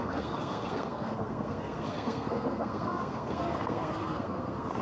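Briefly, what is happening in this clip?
Steady outdoor wash of wind and water lapping at a rocky shoreline, with faint distant voices.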